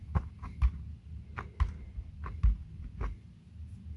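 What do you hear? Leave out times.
A hand pressing and tapping on a Skar Audio subwoofer's cone and dust cap, giving a series of short clicks and soft thumps.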